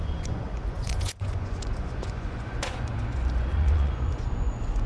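Light clicks and knocks of a plastic CCTV camera junction box and its lid screw being handled, two sharper clicks about one and three seconds in, over a steady low rumble.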